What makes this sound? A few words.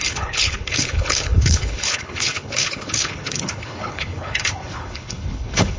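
ratchet wrench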